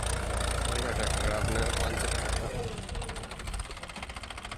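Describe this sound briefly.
Mahindra 575 DI tractor's four-cylinder diesel engine running steadily under load while it drags a wooden plank leveller (patela) over tilled soil.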